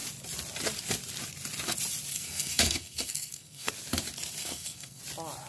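Plastic food bags crinkling and rustling as packages of chicken fillet are shifted and handled. Two louder knocks come about two and a half and three and a half seconds in.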